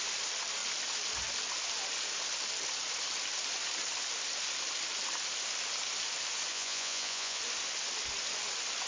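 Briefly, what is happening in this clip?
Waterfall rushing, a steady even hiss of falling water.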